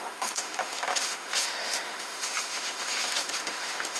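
Paper being folded and creased by hand around a piece of cardboard tube: soft crinkling and rustling with scattered sharp little clicks, the sharpest about half a second in.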